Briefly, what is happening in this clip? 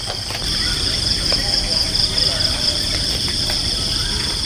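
Chorus of night insects in trees.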